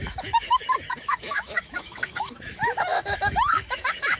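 A person laughing: quick, high-pitched laughs repeated several times a second.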